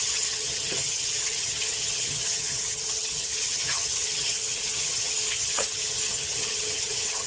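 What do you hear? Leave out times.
Chicken wing tips sizzling steadily as they fry in a nonstick pan. A spatula stirring them makes occasional small scrapes and taps.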